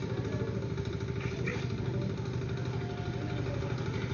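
A small engine idling steadily, an even low hum that does not change.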